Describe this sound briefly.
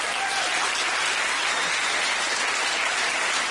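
Audience applauding with some laughter after a punchline.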